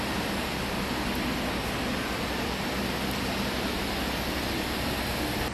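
Steady city street noise picked up by a phone's microphone while walking: an even rush with a low, constant hum underneath. The texture shifts slightly just before the end.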